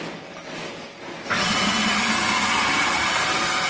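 Stepper motor driving a heavy-duty ball screw X-slide whose carriage carries a 4 kg load at 75 mm per second: a steady mechanical whine over a low hum and hiss, starting suddenly about one and a half seconds in.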